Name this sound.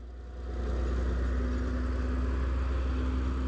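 train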